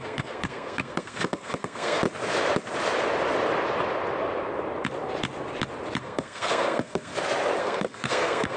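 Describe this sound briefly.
Kimbolton Fireworks 'Sovereign' compound firework cake firing.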